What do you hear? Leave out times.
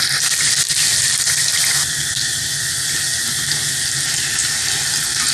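Pieces of pişi yeast dough frying in hot oil in a pan.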